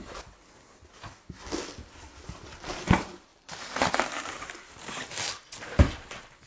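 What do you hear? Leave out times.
A cardboard shipping box being opened by hand: tearing and crinkling of tape and packaging, with a few sharp knocks as the box is handled.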